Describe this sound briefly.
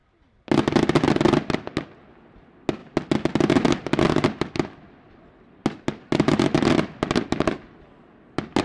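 Daytime fireworks.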